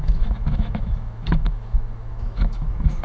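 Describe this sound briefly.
A run of light, irregular clicks and taps, about a dozen of them, over a low steady hum.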